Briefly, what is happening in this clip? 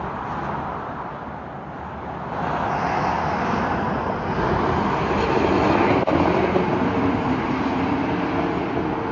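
Metro-North M8 electric multiple unit approaching and passing at speed: a rumble on the rails builds.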